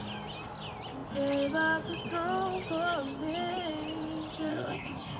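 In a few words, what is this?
singing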